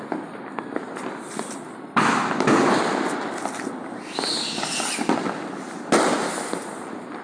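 Diwali fireworks and firecrackers going off across the neighbourhood: scattered sharp pops and cracks throughout, with two loud sudden blasts, each trailing off over a second or two, and a short falling whistle between them.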